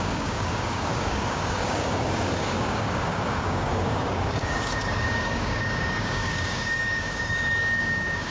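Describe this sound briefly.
Intermodal freight cars rolling across a steel girder bridge: a steady rumble and rattle of wheels and cars.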